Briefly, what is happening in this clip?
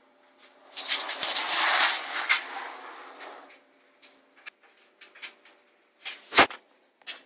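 Metal chain clinking and scraping on a hard vinyl floor as a small dog drags it.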